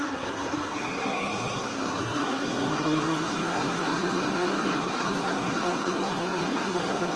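Vitamix Drink Machine Advance blender running, its motor blending a smoothie in the jar. The motor's pitch rises about one and a half seconds in and then holds steady.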